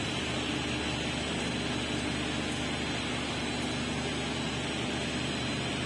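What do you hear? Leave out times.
Steady low mechanical hum of running machinery.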